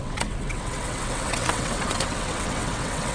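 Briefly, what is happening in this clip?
Car idling, a steady low hum and hiss, with scattered light clicks.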